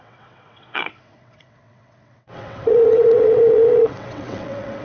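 Ringing tone of an outgoing phone call placed through Skype: one steady tone a little over a second long, starting about three seconds in, then a fainter, slightly higher tone near the end. A short click about a second in.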